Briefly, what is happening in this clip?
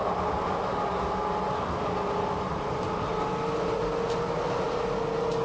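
Interior of a moving electric tram: steady rumble of wheels rolling on rail, with a mid-pitched hum that slowly wavers in pitch as the speed changes.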